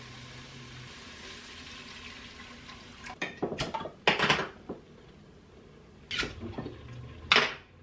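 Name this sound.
kitchen dishes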